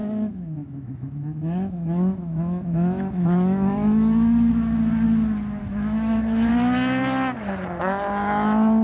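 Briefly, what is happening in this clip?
Toyota Celica RA40 rally car's engine revving hard, its note climbing and dropping again and again as it drives through the gears.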